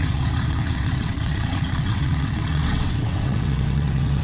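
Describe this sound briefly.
Turbocharged BMW M30 straight-six in an E34, just started and running.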